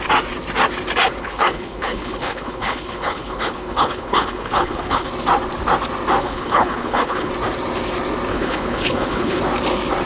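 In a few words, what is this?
dog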